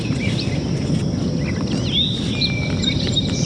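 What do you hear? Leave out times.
Birds chirping in short, scattered calls over a steady low rush that sounds like wind on the microphone.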